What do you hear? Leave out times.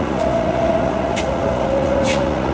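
Coal train of covered hopper wagons rolling away over pointwork behind a Class 66 diesel locomotive.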